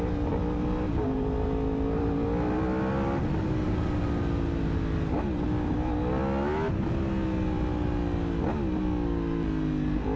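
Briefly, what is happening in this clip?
2018 Yamaha R1's crossplane inline-four engine under way, its pitch climbing and dropping repeatedly as it pulls through the gears and backs off.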